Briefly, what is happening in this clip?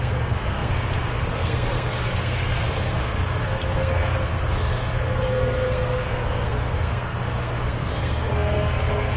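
Crickets chirping in a steady, rapidly pulsing high trill over a low steady hum, with a few faint ticks scattered through.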